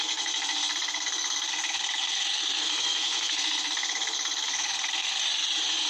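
A small engine running with a steady, fast rattle, in the manner of an auto rickshaw's engine.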